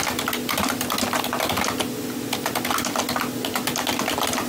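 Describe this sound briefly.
Typing on a desktop computer keyboard: quick runs of key clicks in three spells.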